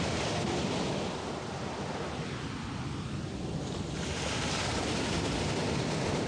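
Sea surf: waves washing in, swelling near the start and again about two-thirds of the way through.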